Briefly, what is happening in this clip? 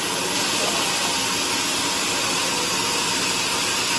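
Band sawmill blade cutting through a large joar log: a steady, unbroken hiss of the blade in the wood over the running mill.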